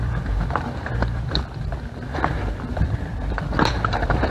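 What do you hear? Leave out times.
Mountain bike rolling over rocky, leaf-covered singletrack: a steady rolling noise from the tyres with many sharp clacks and rattles as the bike hits rocks and roots.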